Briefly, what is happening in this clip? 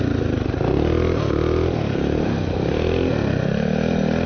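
A minibike's small single-cylinder engine running hard at speed, its revs climbing and dropping several times, over steady wind and road noise.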